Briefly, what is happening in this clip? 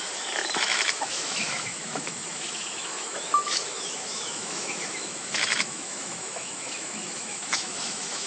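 Outdoor grassland ambience: scattered bird calls, short chirps and a couple of rising whistles, over a steady high hiss, with occasional short rustles and snaps.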